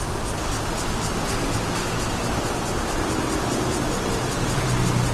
Morning on the Balcony - Morning on the Balcony (exit5, Guting Station)
I walked on the balcony and heard the voices of the view below.